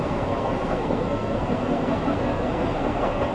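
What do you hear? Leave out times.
Tobu 8000-series electric train running along the track, heard from inside the front cab: a steady noise of wheels on rails and running gear, holding an even level throughout.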